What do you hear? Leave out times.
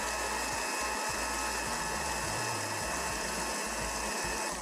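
Countertop electric blender running steadily with a motor whine, grinding a thick paste in its jar.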